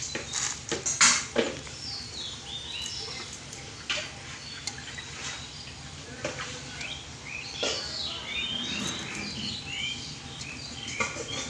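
Birds chirping in runs of short falling notes, several times over. A few sharp clicks about half a second in, and a steady low hum underneath.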